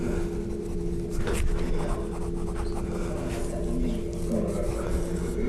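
Pencil scratching on paper in runs of quick strokes, building up the texture of a drawn beard, over a steady hum.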